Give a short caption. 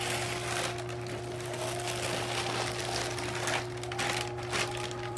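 Plastic packaging bag and bubble wrap crinkling and rustling as they are handled and pulled out of a cardboard box, over a steady low hum.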